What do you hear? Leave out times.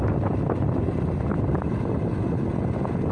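Steady rush of wind buffeting the microphone on a moving motorcycle, with the bike's engine and road noise mixed underneath.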